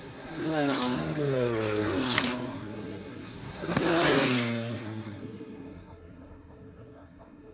Silverstone Circuit, Towcester, UK - british motorcycle grand prix 2021 ... moto grand prix ...
moto grand prix free practice one ... maggotts ... olympus ls 14 integral mics ...